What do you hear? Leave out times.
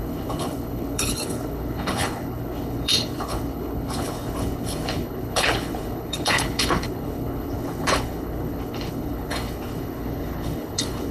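Two metal spoons clinking and scraping against each other at irregular intervals as spoonfuls of ground beef are pushed off into tortilla chip cups, over a steady low hum.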